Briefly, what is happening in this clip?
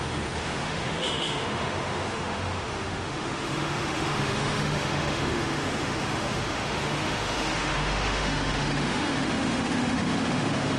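Road traffic running steadily, with the engines and tyres of passing vehicles swelling and fading.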